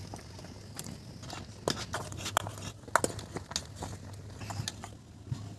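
Cooking over a wood fire on a clay stove, with a pot of water at a rolling boil: irregular light crackles and clicks as the firewood burns and a metal ladle stirs in the aluminium pot.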